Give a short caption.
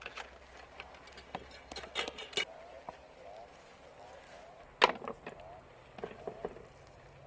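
Scattered, irregular sharp knocks and taps of dough being worked on a wooden board, with a knife and rolling pin, over faint background voices.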